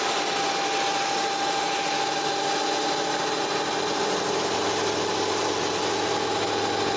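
CNC robotic polishing machine running, its motor-driven buffing wheel spinning against a curved brass workpiece: a steady mechanical noise with a constant whine, cutting off suddenly near the end.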